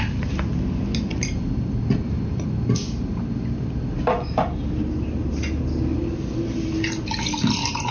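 Canned milk trickling in a thin stream over ice cubes in a glass, with a few light knocks and clinks as the can and glass are handled. Near the end, black coffee is poured from a bowl over the ice.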